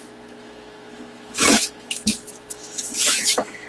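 Cardboard box being cut open with a box cutter. There is a sharp knock a little under two seconds in, then a few small clicks, then a short scraping slice through the tape and cardboard a little after three seconds.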